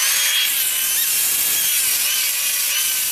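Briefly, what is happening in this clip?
Tree-removal power equipment running steadily: a constant whine over a high hiss.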